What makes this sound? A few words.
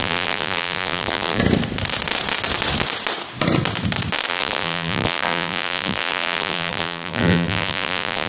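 fireworks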